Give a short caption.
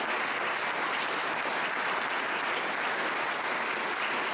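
Audience applauding: long, even applause with no let-up.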